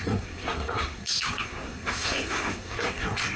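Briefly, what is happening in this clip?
Spoons and chopsticks clinking and scraping on ceramic bowls and a metal tray while two people eat, with wet chewing and eating sounds between the clinks.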